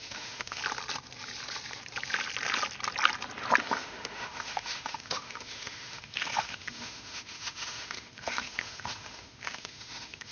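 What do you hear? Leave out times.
Wet sand-cement lumps crumbling in hands in a basin of water: gritty crackling as the lumps break, with sloshing and water trickling and pouring off them, in an irregular, unbroken run.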